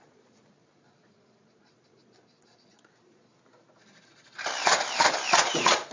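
Nerf N-Strike Stampede ECS blaster on an Arduino sentry turret firing a short full-auto burst of darts: a loud motorised run of about six rapid clacks lasting about a second and a half, starting just after a hand passes in front of the turret.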